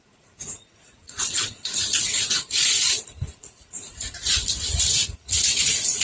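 Soft rustling and rubbing noise in two stretches of about two seconds each, with no clear pitch.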